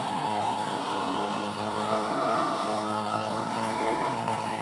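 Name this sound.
brush cutter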